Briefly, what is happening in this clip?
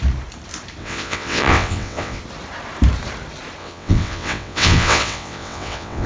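Footsteps and irregular thumps and knocks on a rotting wooden floor strewn with debris, a floor that is starting to sink.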